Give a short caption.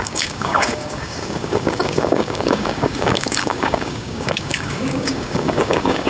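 Close-miked eating: biting into a soft cream-filled pastry and chewing, with many short, irregular mouth clicks.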